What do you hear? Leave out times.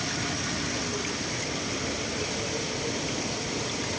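Water pouring into a koi pond, a steady splashing and churning at the surface.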